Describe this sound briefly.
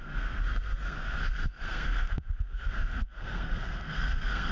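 Wind rushing over a GoPro camera mounted on a skier's helmet, with skis scraping over packed snow during a fast ski cross run. The rush is broken by several brief drops.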